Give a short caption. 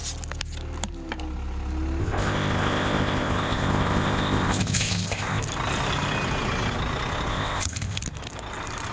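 Vehicle engines running while heavy tyres roll slowly over plastic objects, crushing them, with sharp plastic cracks and crunches.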